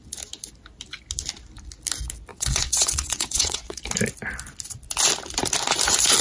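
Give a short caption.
Foil wrapper of an Upper Deck hockey card pack being picked at and torn open. Brief crinkles give way to a quieter stretch of small ticks.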